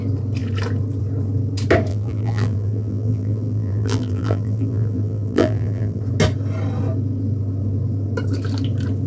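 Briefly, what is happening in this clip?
Hot pudding liquid being ladled into small dessert cups: pouring and dripping, with about ten irregular sharp knocks of the steel ladle against the cups and pan, over a steady low hum.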